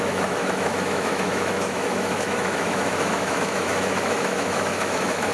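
Kubota DC70 combine harvester running steadily while cutting and threshing rice: an even engine drone with a constant low hum and machinery noise.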